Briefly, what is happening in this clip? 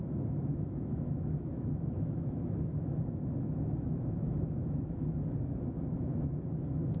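Steady in-flight cabin noise of a Boeing 767-300ER: a constant rush of airflow with a low engine drone.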